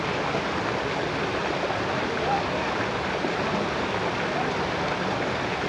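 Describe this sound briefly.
Shallow rocky stream running steadily over stones, an even rushing of water.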